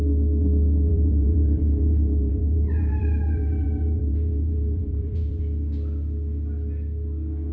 Borbeck - Mitte, Essen, Deutschland - essen, traugott weise school, sound room
In der Traugott Weise Schule einer Förderschule mit dem Schwerpunkt geistige Entwicklung - im Klangraum. Der Klang der Gongs und Klangschalen.
Inside the Traugott Weise school at the sound room. The sound of the gongs, chimes and sound bowls.
Projekt - Stadtklang//: Hörorte - topographic field recordings and social ambiences
Essen, Germany, 14 May 2014, ~13:00